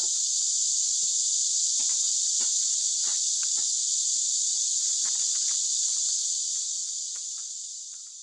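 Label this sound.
insects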